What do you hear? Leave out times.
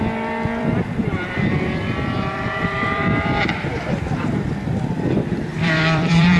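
Peugeot 206 rally car engine at speed, fading as the car pulls away, its pitch sinking. After an abrupt cut it comes back loud and close, with revs rising and falling through gear changes.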